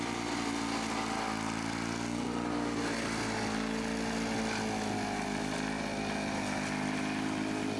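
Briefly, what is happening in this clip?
1952 RPM rotary lawn mower's two-stroke engine running steadily, its speed rising and falling unevenly. The carburetor's float needle and seat need fixing, which makes it prone to stalling.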